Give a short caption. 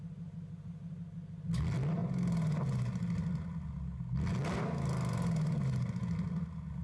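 Lexus LS460's 4.6-litre V8 exhaust idling and free-revving in three short blips per setting: first through the stock exhaust.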